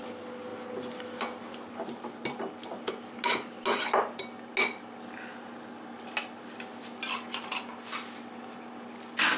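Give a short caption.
China saucer clinking and knocking on a wooden table as a cat licks it and nudges it about, in scattered clicks.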